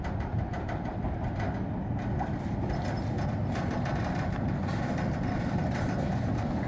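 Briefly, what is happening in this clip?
The Big Chute Marine Railway's steel boat carriage rolling along its rails.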